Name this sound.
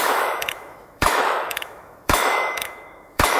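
revolver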